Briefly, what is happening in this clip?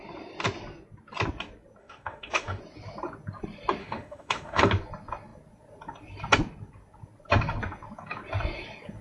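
Needle-nose pliers working wire strands around a terminal post inside a CD player: irregular clicks, taps and scraping with rustling handling noise in between.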